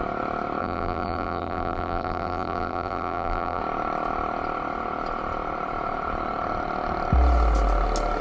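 Motorcycle engine running steadily at cruising speed, heard from a handlebar-mounted camera, with a constant hum and road noise. Near the end a sudden deep rumble comes in and fades.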